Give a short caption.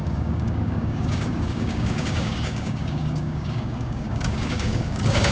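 City bus engine and road rumble heard from inside the passenger cabin while the bus drives.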